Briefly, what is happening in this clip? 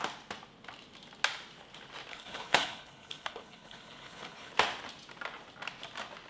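Cardboard and plastic toy packaging rustling and crinkling while plastic toy parts are pulled out and twist-tie retaining wires are undone, with scattered sharp clicks and taps of hard plastic pieces.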